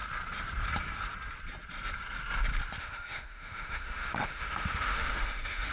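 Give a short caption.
Skis sliding and scraping steadily over packed snow on a downhill run, with wind rumbling on the camera microphone and a few brief clicks.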